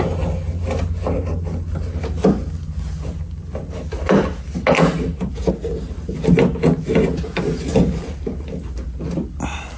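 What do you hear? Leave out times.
Scattered clicks and knocks of a 2007 Chevrolet Tahoe's doors and latches being handled.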